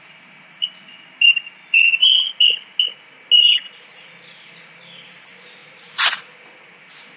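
Chalk squeaking on a blackboard while a word is written: a quick run of short, high squeaks, then about three seconds later one brief chalk scratch.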